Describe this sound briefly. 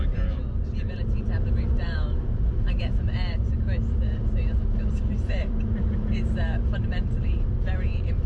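McLaren 570S Spider's twin-turbo V8 running under way with the roof down, over steady wind and road noise.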